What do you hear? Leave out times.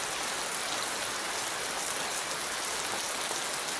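Steady rain falling on a surface: a dense, even hiss of drops with scattered individual drop ticks.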